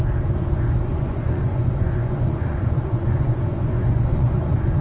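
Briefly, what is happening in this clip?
Steady low rumble of wind buffeting an outdoor webcam microphone, rising and falling a little in strength.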